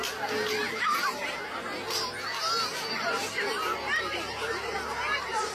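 Indistinct chatter of several voices talking over one another, with no clear words.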